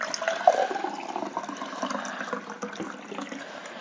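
Water poured from a plastic jug into a glass mug: a steady splashing pour as the glass fills, trailing off near the end.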